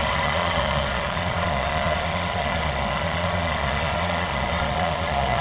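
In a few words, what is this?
bench grinder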